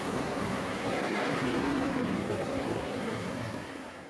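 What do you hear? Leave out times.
Car driving along a road: steady tyre and road noise over a low engine hum.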